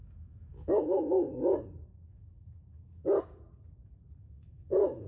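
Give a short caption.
A dog barking in seven separate bouts, some a single bark and some a quick run of several, over a steady high chirring of crickets.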